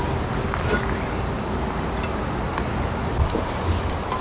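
Crickets singing in a steady, continuous high trill, with a few faint taps.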